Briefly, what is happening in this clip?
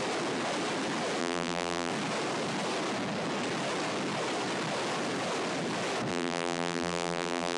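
Truck-mounted multiple rocket launchers firing salvos.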